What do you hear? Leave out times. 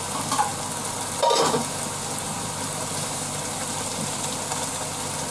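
Sukiyaki udon simmering in a small pot on an induction hob while it is stirred with chopsticks, giving a steady low sizzle.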